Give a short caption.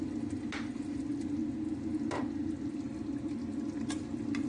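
A spatula stirring and spooning curry sauce over salmon pieces in a non-stick frying pan, knocking and scraping against the pan in runs of sharp clicks, over a steady low rushing noise.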